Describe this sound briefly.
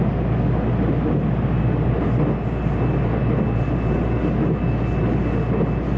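Running noise inside a JR West 227 series electric train carriage: a steady rumble of wheels on rails, with a faint steady high tone through most of it.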